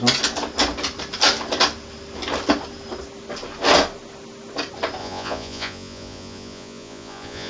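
Scattered clicks and knocks of small tools and parts being handled on a workbench, with a faint steady electrical hum underneath. The sharpest knocks come about one and three and a half seconds in, and it is quiet for the last two seconds.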